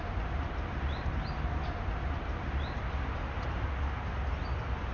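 Park ambience: a bird giving short, high, rising chirps about five times, spaced a second or so apart, over a steady low rumble and a thin steady high hiss.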